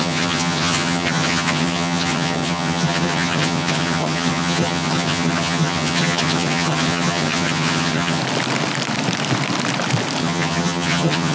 Auf dem Sand, Dresden, Germany - (437 ORTF) Drizzle rain on a windy Sunday afternoon
Recorder left in a slight drizzle, so there is plenty of peaks coming from recorder housing getting hit by raindrops.
Recorded with Sony PCM D-100.
Sachsen, Deutschland, 2 December 2018, 15:40